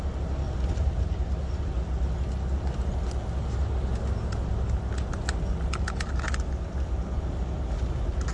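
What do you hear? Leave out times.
Inside a semi-truck cab at highway speed: a steady low engine and road drone, with a few sharp rattles or clicks now and then.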